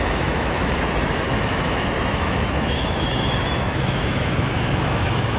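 Flash-flood torrent of muddy water rushing steadily, a river swollen by a cloudburst.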